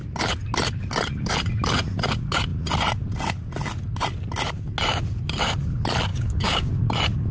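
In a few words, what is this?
scraping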